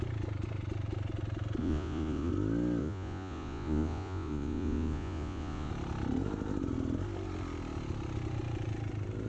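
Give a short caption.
Beta X-Trainer two-stroke enduro motorcycle engine running at low speed through a rock garden, with repeated short throttle blips that rise and fall in pitch, in clusters throughout.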